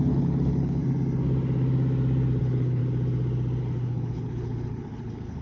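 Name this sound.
car engine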